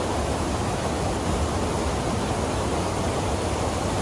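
A small waterfall and river rapids pouring into a rock pool: a steady rush of white water.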